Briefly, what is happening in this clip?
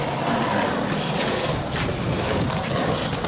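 Skateboard wheels rolling over pavement: a steady rumble with a few sharp clicks over cracks and grit.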